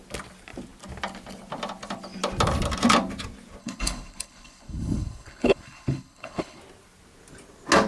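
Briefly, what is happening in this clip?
Phillips screwdriver undoing the screws of an inverter charger's end panel, with small clicks, scrapes and handling rumbles.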